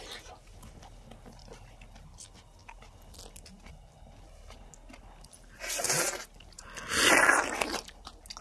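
Someone biting into and eating a fresh fruit close to the microphone: quiet mouth and handling noises, then two loud eating bursts about five and a half and seven seconds in.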